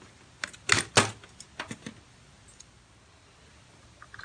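Sharp little metal clicks and taps as a small hand tool works at the hands on the dial of a Gustav Becker clock movement. The two loudest come about a second in, a few lighter ones follow, and there are faint clinks near the end.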